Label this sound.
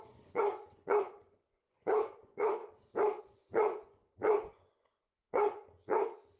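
dog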